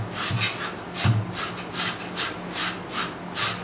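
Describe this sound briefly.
Peeled potato grated by hand on a flat stainless-steel grater.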